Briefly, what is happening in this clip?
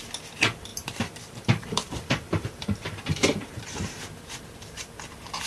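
A small cardboard makeup box being opened by hand: a run of light clicks and scrapes as the flap and seal are worked open.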